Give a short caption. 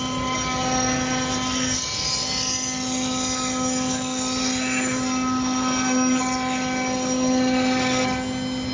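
CNC router spindle running at a steady pitch while its bit cuts camphor laurel wood, with a constant whine over the hiss of cutting and flying chips.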